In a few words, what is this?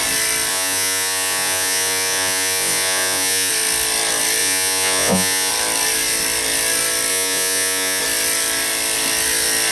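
hair clipper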